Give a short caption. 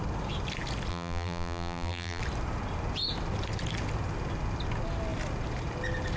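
Small songbirds splashing in a bird bath bowl: short spatters of water a few times, over a steady low rumble.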